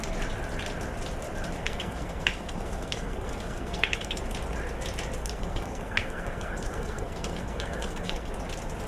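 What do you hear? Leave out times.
Heavy rain falling steadily.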